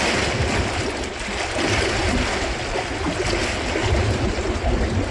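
Sea washing against a rocky shore, heard as a steady hiss with an uneven low rumble of wind on the microphone.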